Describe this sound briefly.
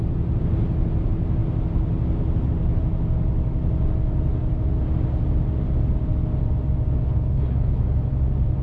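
Scania R410 truck's 13-litre straight-six diesel running steadily on the road, a continuous low rumble with road noise. A faint whine slowly falls in pitch.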